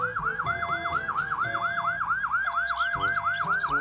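Police car siren in a fast yelp: a pitch that dips and climbs back about four times a second, steady and unbroken.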